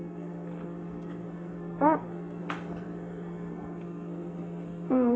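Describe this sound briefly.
A woman eating a bite of donut with her mouth full.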